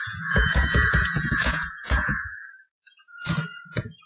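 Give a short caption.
Computer keyboard typing.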